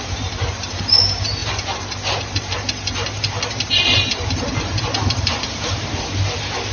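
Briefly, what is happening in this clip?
Steady low electrical hum from the rework bench.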